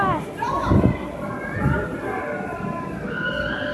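Children's voices and calls with background chatter of kids playing, loudest in the first second or so.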